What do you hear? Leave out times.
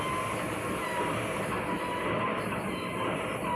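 Automatic welded wire mesh roll machine starting up and running.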